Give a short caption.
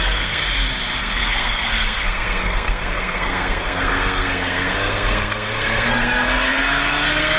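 Rotax 125cc two-stroke kart engine heard onboard at racing speed.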